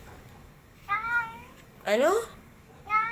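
White domestic cat meowing twice at its owner, a short meow about half a second in and a longer drawn-out one near the end: hungry and asking for food.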